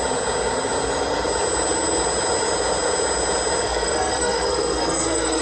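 Hydraulic pump of a 1/10-scale RC Unimog U423 tipper running steadily as the dump bed lifts, a whine that rises slightly in pitch over the first two seconds and then holds.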